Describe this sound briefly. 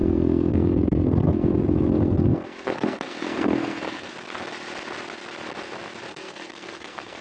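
Husqvarna SMR630 supermoto's single-cylinder four-stroke engine pulling hard at about 100 km/h, heard from on the bike.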